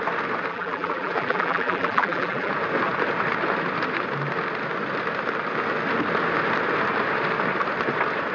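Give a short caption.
Car driving in the rain: a steady hiss of rain and tyres on wet road, with a low, even hum underneath.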